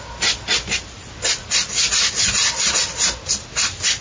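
Soft, scratchy swishes of a paintbrush's bristles stroking and dabbing acrylic paint onto a cardboard surface, a few strokes a second, quickening in the second half.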